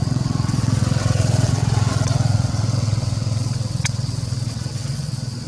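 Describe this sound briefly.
Outdoor forest ambience.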